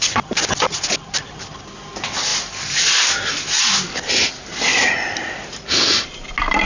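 Plywood parts being handled: a few quick knocks as the pieces touch, then several rubbing, sliding scrapes of wood on wood and on the bench top.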